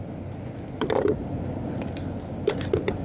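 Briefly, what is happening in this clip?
Water splashing as a small fish is handled and released by hand in shallow water.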